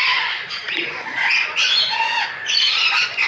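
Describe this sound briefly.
Rainbow lorikeets screeching and chattering, a dense, unbroken stream of short shrill calls.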